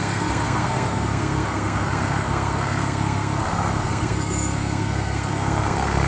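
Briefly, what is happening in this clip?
Cessna U206G Stationair's six-cylinder piston engine and propeller running at low taxi power as the aircraft taxis.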